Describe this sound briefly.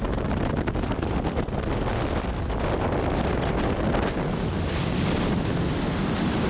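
Rushing freefall wind buffeting a skydiver's camera microphone: loud, steady, low roaring wind noise.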